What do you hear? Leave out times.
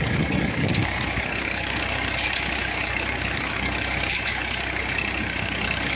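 Massey Ferguson 240 tractor's three-cylinder diesel engine running steadily under load, driving a tubewell pump through a shaft and belt, mixed with the steady gush of water pouring from the delivery pipe into a concrete basin.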